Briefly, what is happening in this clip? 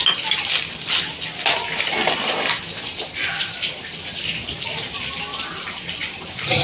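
Scattered clinks, taps and scrapes of a stainless steel cotton candy machine bowl and its sheet-metal housing being handled.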